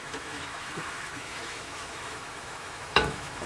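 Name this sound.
simmering pan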